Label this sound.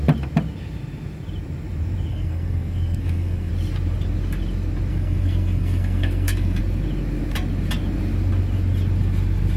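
rumble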